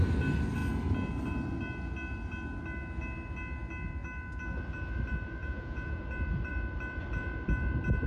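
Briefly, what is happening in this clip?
Double-stack intermodal freight train rolling away, its low rumble fading, while a grade-crossing bell rings steadily.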